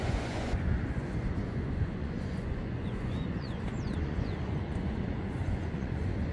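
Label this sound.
ocean waves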